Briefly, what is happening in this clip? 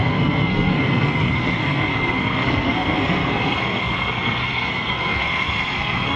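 F-22 Raptor's twin afterburning turbofan engines heard from the ground during aerobatic flight.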